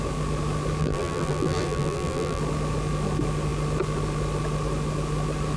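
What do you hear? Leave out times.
Steady electrical hum and hiss of an old video recording, with a few scattered knocks.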